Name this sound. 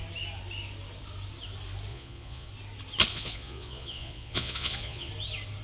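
dry leaves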